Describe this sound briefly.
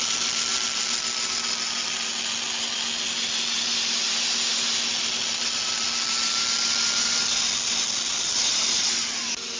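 Electric power sanders running against red hardwood.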